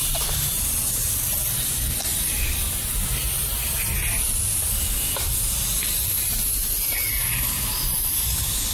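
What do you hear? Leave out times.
Outdoor park ambience as someone walks: a steady high hiss over a low rumble, with a few faint scattered ticks.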